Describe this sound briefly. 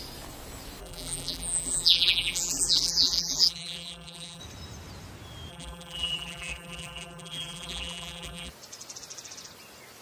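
A run of animal calls. It opens with a few sharp bird chirps.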